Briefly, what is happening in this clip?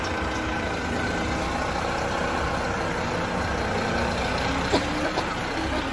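Heavy diesel engines of Renault fire trucks running as the trucks roll slowly past close by, the engine note rising and falling.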